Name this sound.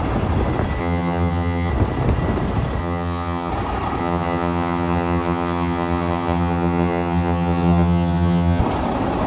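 truck engine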